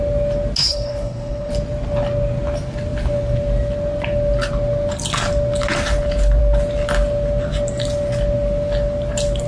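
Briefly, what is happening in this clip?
Close-miked chewing of a forkful of rice and ground beef: soft wet mouth smacks and small clicks at an irregular pace.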